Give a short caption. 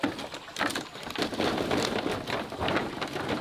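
Fresh ginger rhizomes tipped from a woven bamboo basket onto a bamboo-slat floor.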